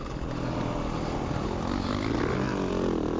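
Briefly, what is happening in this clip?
Motocross bike engine ridden hard, heard up close, its revs rising and falling continuously through the gears.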